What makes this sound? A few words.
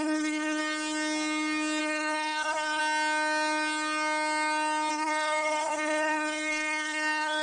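train horn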